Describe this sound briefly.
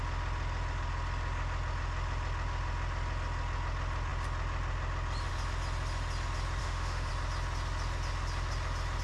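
Massey Ferguson tractor's diesel engine idling steadily.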